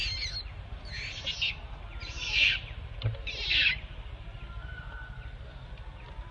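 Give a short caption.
Animal calls over a quiet background.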